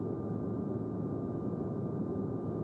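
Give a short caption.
Cabin noise of a Bombardier CRJ900 in flight: the steady, even rush of its rear-mounted General Electric CF34 turbofans and the airflow.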